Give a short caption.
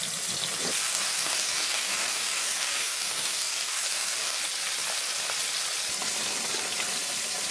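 Turmeric-coated climbing perch (koi fish) shallow-frying in mustard oil in an iron wok, with a steady, loud sizzle.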